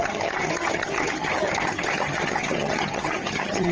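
Audience applauding: many hands clapping in a dense, irregular patter, with voices underneath, easing off as a man starts speaking again near the end.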